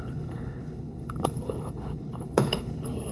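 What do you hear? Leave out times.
Metal spoon clinking and scraping against a large ceramic bowl, with a few sharp clinks.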